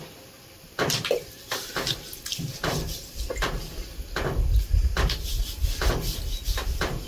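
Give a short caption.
Liquid poured from a plastic bottle onto a head over a washbasin: soft, irregular splashes and drips as hands work it into the hair.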